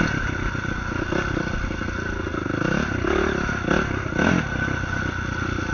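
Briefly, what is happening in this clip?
Honda CRF450 dirt bike's single-cylinder four-stroke engine, revving up and down hard over and over while riding a rough woods trail, with clattering over the bumps.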